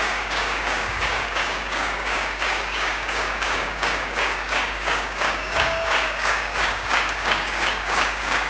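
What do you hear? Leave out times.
Audience applauding, a dense patter of many hands.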